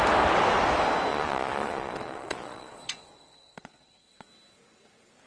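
A fireworks display dying away: a loud wash of sound fades out over about three seconds, followed by about five scattered sharp cracks from the last fireworks.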